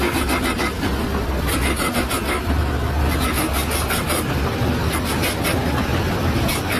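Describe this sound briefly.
Diesel engine of a small crawler bulldozer running steadily with a deep rumble, with repeated short clatters over it as the machine works on a flatbed truck's deck.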